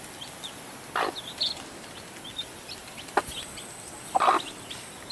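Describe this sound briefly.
Mother hen clucking in short, irregular calls, about ten in all, while her newly hatched chicks peep faintly and high-pitched throughout.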